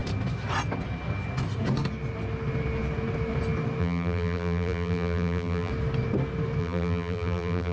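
Handling a whole yellowtail in a stainless-steel kitchen sink and on a cutting board: a brief rattle, one loud knock about two seconds in and a lighter knock later, over a steady low hum.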